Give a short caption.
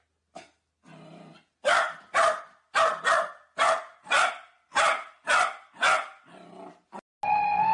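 Toilet flushing as a cat paws at the flush lever.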